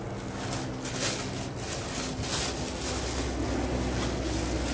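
Thin plastic bag crinkling and rustling in quick irregular bursts as it is opened and handled, over a steady low hum.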